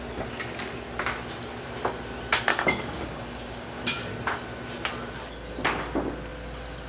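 Irregular sharp metallic clanks and clinks of scuba tanks and dive gear knocking together on a boat deck, a few of them ringing briefly.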